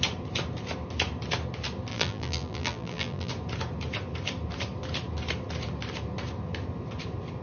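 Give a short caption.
A deck of tarot cards being shuffled by hand.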